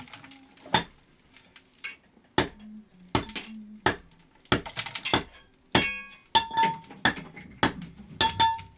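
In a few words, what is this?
clinking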